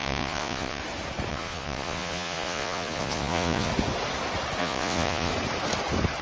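Choppy lake waves washing and splashing over shoreline rocks and pebbles, with wind buffeting the microphone.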